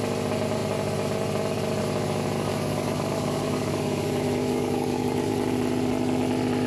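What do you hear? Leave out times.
A race-prepared underbone motorcycle's engine running steadily at a held idle, with only slight changes in speed.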